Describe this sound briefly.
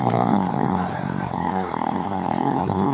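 A sleeping dog snoring.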